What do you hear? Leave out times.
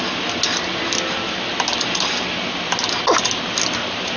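Wrench clicking and clinking on the connecting-rod cap bolts of a Porsche 944 engine as they are run down toward 30 ft-lbs: sharp metallic clicks in quick, irregular clusters.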